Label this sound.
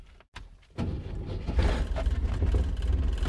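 car engine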